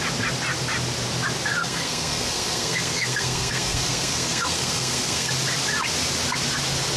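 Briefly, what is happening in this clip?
Young backyard hens making short, soft chirps and clucks, scattered throughout, over a steady low hum.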